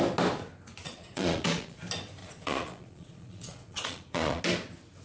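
Partly filled plastic water bottle being flipped and landing on a wooden tabletop: a series of sharp knocks and thuds, several coming in quick pairs or triples as it bounces.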